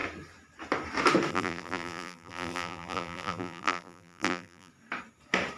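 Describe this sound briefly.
Several cats play-fighting on and under a plastic floor mat: the mat rustles and crinkles as they scuffle.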